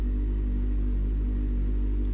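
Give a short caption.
Kawasaki Z750's inline-four engine through an Akrapovic exhaust with the dB killer removed, idling steadily.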